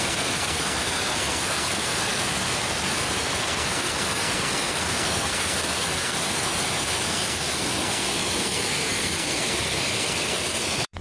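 Small waterfall pouring over a rock ledge into a pool: a loud, steady rush of falling water. It cuts off abruptly near the end, giving way to a much quieter low rumble.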